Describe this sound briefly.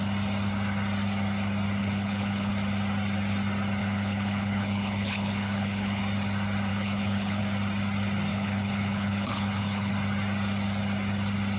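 A steady low hum runs throughout, with a few faint clicks of a metal fork against the pan and bowl as pasta is served out of the pan.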